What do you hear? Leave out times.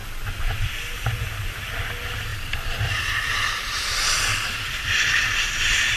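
Skis sliding and scraping over packed snow. The hiss swells and fades with the turns, over a low rumble.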